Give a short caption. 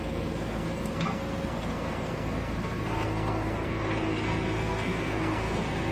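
JCB 3DX backhoe loader's four-cylinder diesel engine running under load, with the whine of its hydraulics coming and going as the backhoe arm swings and works, heard from the operator's cab.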